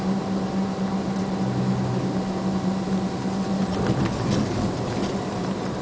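Steady drone of a vehicle's engine and tyre noise, heard from inside the cab while driving on a wet road, with a faint steady whine above it and a few light ticks about three and a half seconds in.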